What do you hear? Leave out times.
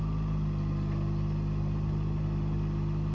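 Mini excavator's 31 HP Mitsubishi diesel engine running steadily while the boom and bucket are worked hydraulically.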